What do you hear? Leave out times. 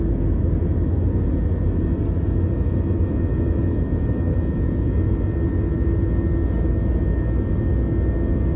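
Steady jet engine and airflow noise heard inside an airliner cabin in flight: a deep, even rumble with faint steady tones above it.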